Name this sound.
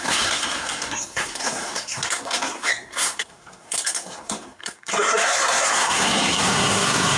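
lawn tractor engine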